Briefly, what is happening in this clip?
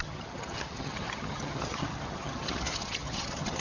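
Wood campfire burning, crackling with many sharp pops over a steady hiss.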